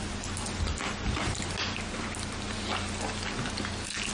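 Close-miked eating sounds from fried chicken and black bean noodles: scattered short wet clicks and smacks of chewing, over a low steady electrical hum.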